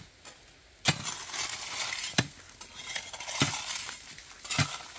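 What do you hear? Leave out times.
Irregular sharp knocks and clinks, several close together in places, over a steady hiss.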